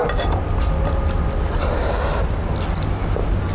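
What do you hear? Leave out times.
Close-up eating sounds: chewing mouthfuls of rice and curry, and fingers mixing wet rice with gravy on a plate.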